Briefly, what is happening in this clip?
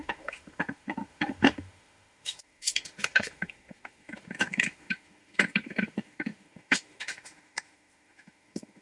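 Irregular clicks, knocks and scrapes of hands reassembling a small engine: a plastic fuel tank knocking against the aluminium housing and a screwdriver working screws.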